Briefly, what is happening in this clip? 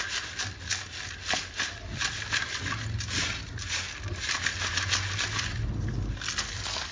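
Hard roasted multani mitti (fuller's earth) chips rattling and scraping in a steel mesh sieve as it is shaken, a dense clatter of many small clicks in bursts.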